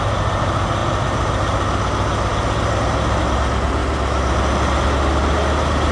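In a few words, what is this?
diesel locomotive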